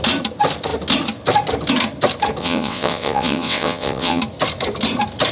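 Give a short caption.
Old Ruston horizontal single-cylinder diesel oil engine running steadily, its firing strokes knocking in an even, unbroken rhythm.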